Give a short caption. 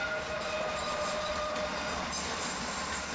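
A train passing close by, its wheels clattering over rail joints and points.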